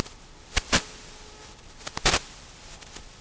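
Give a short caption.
Steady hiss broken by irregular sharp clicks and pops.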